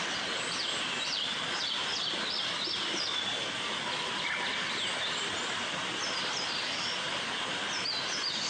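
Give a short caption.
Wild birds calling in the background.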